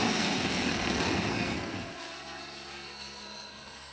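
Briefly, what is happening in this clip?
Kasama Srimok 90 electric RC helicopter in flight: the whine of its brushless motor and the rotor blades.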